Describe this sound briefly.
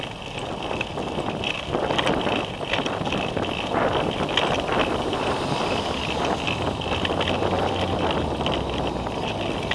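Ride noise from a camera mounted on a moving bicycle: a steady rush with many small clicks and rattles as the bike rolls along the city bike lane, with street traffic behind it.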